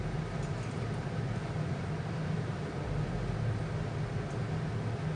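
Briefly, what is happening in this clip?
Green banana kofta balls, dipped in cornflour slurry, sizzling steadily as they deep-fry in oil in a kadai. A spatula taps against the pan a few times.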